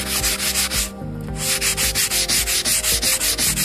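Hand sanding of a dry first coat of polywax sealer on wood with a sanding block: quick, rhythmic back-and-forth rubbing strokes, with a short break a little past a second in.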